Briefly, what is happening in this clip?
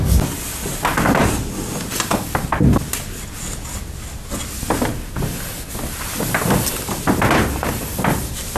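Wood-burning stove being wiped down with a cloth.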